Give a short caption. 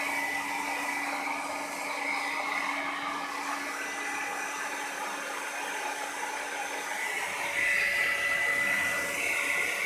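A blow dryer running steadily, a rush of air with a high whine, as it dries a wet dog's coat.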